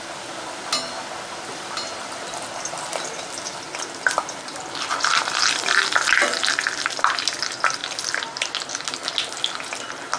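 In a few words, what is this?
deep frying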